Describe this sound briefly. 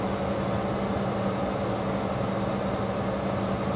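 Electric table fan running steadily: an even rush of moving air with a low motor hum underneath.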